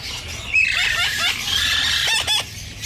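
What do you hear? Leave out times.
Parakeet chicks giving harsh, rapidly pulsing begging calls, one call after another with short gaps between, as they are hand-fed with a syringe.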